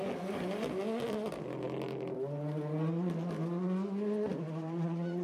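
Rally car engine accelerating hard out of a gravel corner at full throttle, its pitch climbing and dropping back with each quick upshift, with a few sharp crackles about one and a half seconds in.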